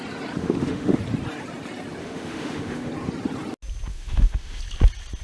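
Wind rushing across the microphone over open water. After a sudden change about three and a half seconds in, it turns into heavier, irregular low buffeting thumps.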